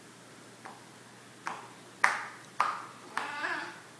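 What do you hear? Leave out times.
Cats wrestling over a toy.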